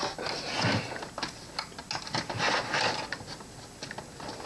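Irregular plastic clicks and short scrapes from an HP 250 G6 laptop's case being handled and pried at to get it open, with a sharper click about three seconds in.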